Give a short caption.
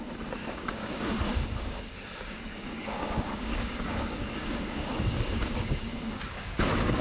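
Trek Slash 7 full-suspension mountain bike riding fast down a dirt flow trail: tyres rumbling over the dirt and the bike rattling, with wind buffeting the action camera's microphone.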